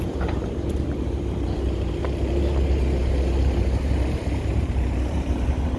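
A car engine idling close by, a steady low hum with a faint steady tone above it that fades about two-thirds of the way through.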